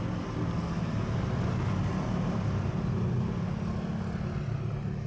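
A steady rushing, engine-like noise over a low hum, easing off near the end.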